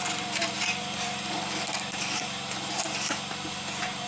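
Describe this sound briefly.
Band saw cutting a wooden board: a steady hiss from the blade with a faint whine, its level stepping up and down a few times.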